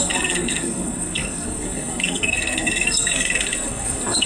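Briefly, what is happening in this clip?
Small songbirds calling around a fledgling: a string of short, repeated calls, each a quick high downward note running into a brief buzzy tone, about seven in all.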